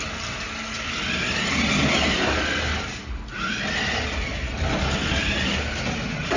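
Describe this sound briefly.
Toy RC car's small electric motor whirring, rising and falling in pitch as the car speeds up and slows.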